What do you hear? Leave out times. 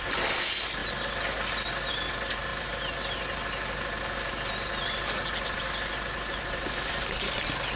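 Small birds chirping over a steady background hum.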